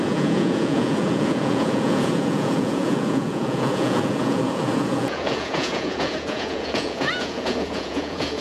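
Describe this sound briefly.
Passenger train running along the track, heard from an open carriage window: wheels clicking over the rail joints above a steady rumble. The sound changes abruptly a few times where the recording is cut.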